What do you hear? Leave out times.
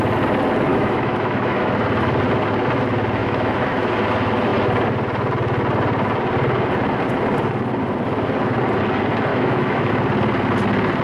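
Eurocopter Puma twin-turbine helicopter running close overhead: a loud, steady drone of rotor and turbines with several even tones, unbroken throughout.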